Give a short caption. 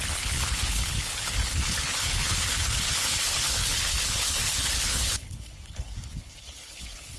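Cut okra sizzling in hot oil on an iron tawa, a loud even hiss that starts as the okra hits the pan.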